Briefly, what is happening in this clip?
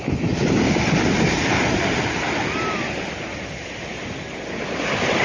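Small sea waves breaking on the beach and washing up and back over the sand and fine pebbles.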